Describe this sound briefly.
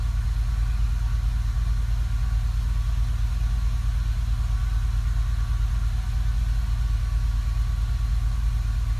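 A Chevrolet Tahoe's Vortec V8 idling steadily, heard from inside the cab while it warms up toward operating temperature with the electric cooling fans not yet running.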